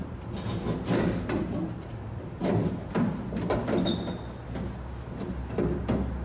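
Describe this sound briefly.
Steel window regulator of a 1975 International Scout II door being worked out through the door's inner access opening: irregular clunks and scrapes as its arms knock and rub against the door's sheet metal.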